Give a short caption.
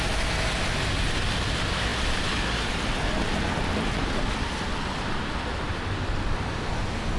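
Road traffic on a wet city street.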